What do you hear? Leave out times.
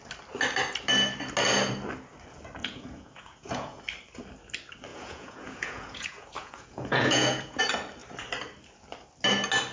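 Metal spoons and chopsticks clinking and scraping against ceramic bowls and plates during a meal. The sounds are irregular, sharp taps, with a few louder clinks that ring briefly.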